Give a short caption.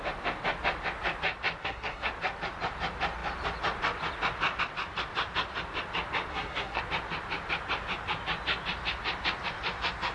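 Steam locomotive working a train of coaches.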